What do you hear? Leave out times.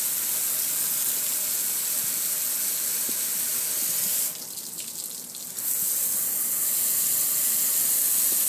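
Steady hiss of water sprayed from a hose onto a soapy gas grill, rinsing the soap off and splashing onto the metal and the concrete below.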